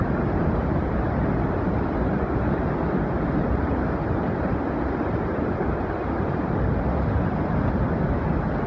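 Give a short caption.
The Yellowstone River pouring over the brink of the Upper Falls: a loud, deep, unbroken rush of falling and churning water.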